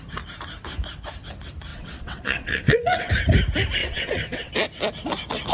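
Laughter, in quick repeated bursts, getting louder from about halfway through.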